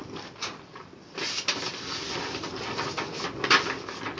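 Sheets of paper being handled and turned over, rustling with a few sharp crackles; the loudest crackle comes a little before three and a half seconds in.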